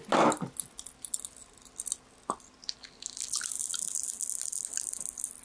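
Popping candy crackling in an open mouth held close to the microphone: a dense, high, fizzing crackle of tiny pops that sets in about three seconds in. Near the start, two loud short mouth noises.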